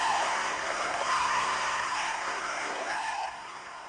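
Congregation cheering and shouting, scattered whoops and calls over dense crowd noise, fading down gradually.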